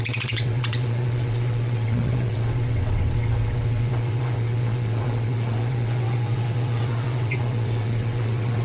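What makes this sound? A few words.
budgerigar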